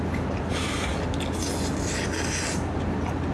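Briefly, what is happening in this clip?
Close-miked eating: a wooden ladle and chopsticks scrape up leftover noodles from a metal tray, with noisy slurping mouthfuls.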